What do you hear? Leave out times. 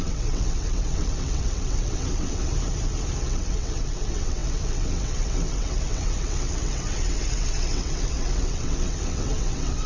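Sleeper coach bus on the move, heard from inside the driver's cabin: a loud, steady drone of engine and tyre rumble.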